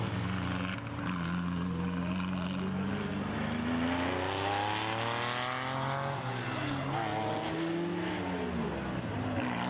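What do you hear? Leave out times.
Porsche 911 RS 3.0 rally car's air-cooled flat-six engine driven hard, its note climbing in pitch again and again and dropping at each gear change and lift-off as the car passes.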